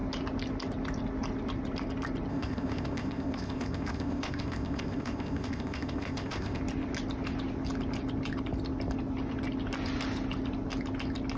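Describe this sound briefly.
A cat lapping water from a small stainless-steel cup: a long run of quick, faint tongue laps and clicks over a steady low hum.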